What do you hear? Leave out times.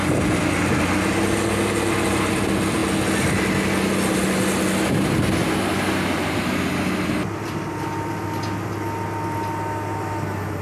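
Heavy diesel engines of a loaded dump truck and a hydraulic excavator running in a steady drone, with a few louder knocks.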